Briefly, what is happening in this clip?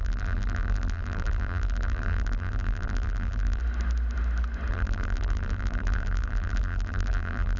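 Cockpit sound of a Cozy Mk4 pusher canard aircraft on final approach: a steady, loud low drone of engine, propeller and wind.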